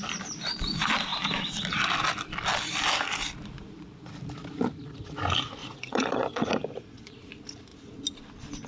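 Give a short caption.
Rustling and crinkling of a fabric bag being handled and packed by hand, with scrapes and small clicks. It comes in bursts.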